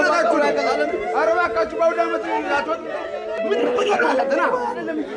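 Several voices wailing and crying out together, overlapping and rising and falling in pitch: a group mourning lament.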